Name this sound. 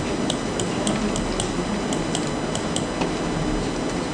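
computer mouse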